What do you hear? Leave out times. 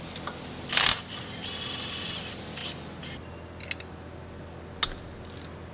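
Hand tools working on a truck engine while the spark plug wires and exhaust manifold are taken off: ratchet clicking and scattered metal clicks.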